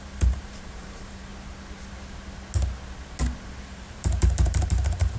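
Computer keyboard keys being pressed while editing code: a few separate keystrokes, then a quick run of rapid keystrokes from about three and a half seconds in.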